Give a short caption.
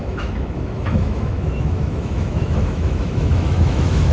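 A New York City Subway 7 train R188 car running, heard from inside.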